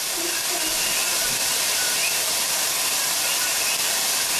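Ground beef sizzling steadily in a little coconut oil in a pan on low heat: an even, high hiss.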